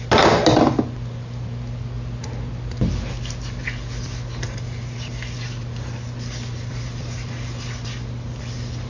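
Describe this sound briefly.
Skincare bottles and caps handled at a bathroom sink.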